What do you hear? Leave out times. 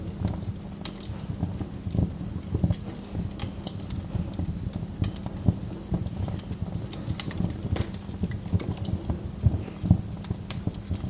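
Fire crackling in a fireplace: a faint, dense low crackle with occasional sharper pops.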